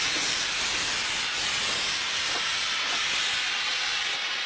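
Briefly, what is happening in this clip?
Pinguely 'bicabine' steam locomotive no. 31 hissing steadily as it moves slowly along, venting steam low at its wheels.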